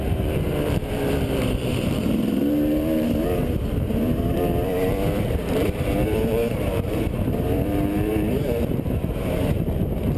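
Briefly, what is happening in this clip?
Dirt bike engine heard from the rider's helmet camera, revving up and falling back over and over as the throttle is worked along a rough trail.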